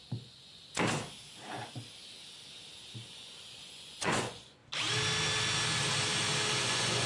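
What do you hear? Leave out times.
Electric drill with a countersink bit drilling into birch plywood: after a few knocks of boards being handled.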